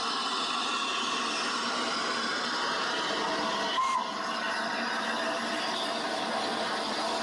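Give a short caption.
Steam locomotive letting off steam: a loud, steady hiss.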